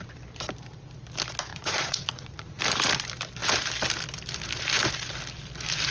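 Plastic poly mailer and bubble wrap crinkling in faint, scattered bursts as a package is unwrapped by hand, with a few sharper crackles.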